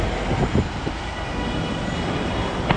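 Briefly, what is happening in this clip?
Street traffic noise: a steady low rumble of passing vehicles, with wind buffeting the microphone.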